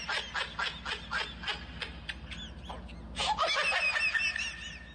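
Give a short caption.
A person laughing in high-pitched, rapid giggles, in three long bouts.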